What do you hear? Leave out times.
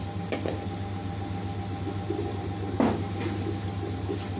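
Chopped garlic sizzling in hot oil in an aluminium pan over a gas flame: a steady hiss with scattered pops and crackles.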